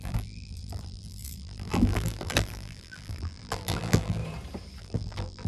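Key working a camper's door lock and latch, with a series of clicks and knocks as the door is unlocked and pulled open, the loudest about two and a half seconds in. A steady high insect drone runs behind it.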